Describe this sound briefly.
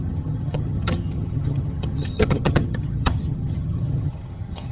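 A gas pump's fuel nozzle is lifted from the pump and handled into a car's fuel filler neck, making a series of sharp metal-and-plastic clicks and knocks over a steady low hum.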